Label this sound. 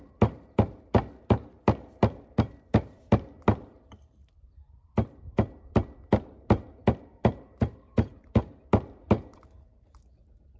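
chopping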